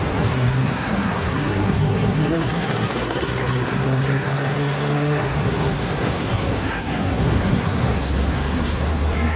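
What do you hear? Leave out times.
Fire hose spraying water: a loud, steady rush.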